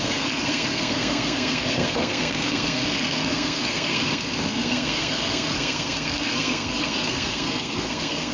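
Chicken livers sizzling steadily in a frying pan, a constant hiss, with a soft knock or two as boiled eggs and a spatula go into the pan.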